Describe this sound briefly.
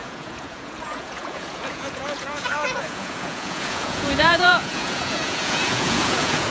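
Low sea waves washing and breaking in shallow surf.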